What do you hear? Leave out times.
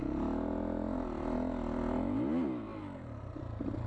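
HJ250 motorcycle's engine running under way, its pitch rising and falling with throttle and gear changes.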